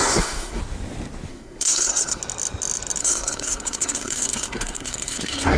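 A long, slow inhalation through a volumetric incentive spirometer, drawn with the back intercostal muscles while bent forward to keep the diaphragm from expanding. It is a steady airy hiss that starts about one and a half seconds in and lasts nearly four seconds, with faint ticking from the device as its piston rises.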